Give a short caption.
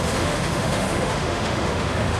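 Road traffic passing close by: old diesel trucks and a motor scooter, giving a steady engine rumble and tyre noise.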